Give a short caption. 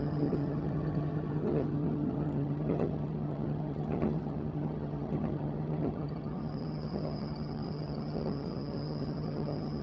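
KiHa 185 series diesel railcar running at speed, heard from inside.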